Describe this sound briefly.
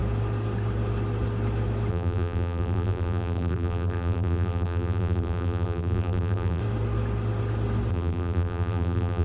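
Aquarium pump humming steadily, with a faint wash of moving water.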